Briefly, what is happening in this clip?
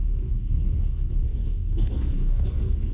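Passenger train carriage running along the track, heard from inside the compartment: a steady low rumble with frequent light knocks and rattles at irregular spacing.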